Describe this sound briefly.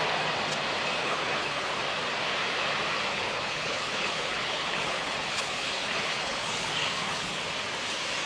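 McDonnell Douglas MD-11 tri-jet's engines passing close on approach: a loud jet whine whose tones fall slowly in pitch.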